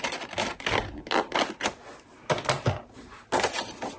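Scissors snipping through a paper book page, a run of sharp, irregularly spaced snips.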